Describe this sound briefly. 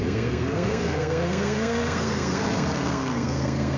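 Race engines of a methanol-burning, Volkswagen-powered sandrail and an Ultra4 Jeep Wrangler revving hard in a dirt drag race. A steady engine drone comes first.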